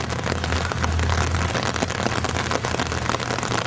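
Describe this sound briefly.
Steady rain falling, crackling with drops that strike close to the microphone.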